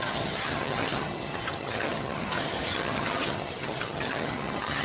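Automatic cutting and sewing machine for PP woven sacks running, a loud, dense mechanical clatter and hiss that surges and eases unevenly as the feed rollers and conveyor draw the woven fabric through.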